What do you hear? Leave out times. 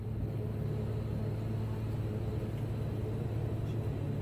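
Vaporetto waterbus diesel engine running at a steady hum under way, with water rushing along the hull.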